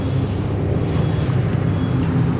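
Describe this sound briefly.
Steady low mechanical hum of an engine or motor running in the background, with a couple of faint clicks early on.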